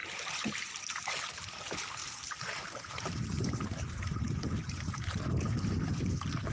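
Water splashing and lapping against a small boat. A low, steady rumble comes in about halfway through and stays.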